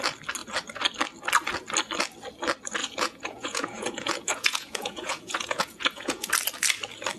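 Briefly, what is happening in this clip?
Close-up chewing of salt-grilled shrimp: dense crunching and wet, squishy mouth sounds.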